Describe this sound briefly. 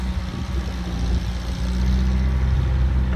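Bobcat skid-steer loader's engine running steadily as the machine works back and forth, with a few short knocks from the loader and its bucket.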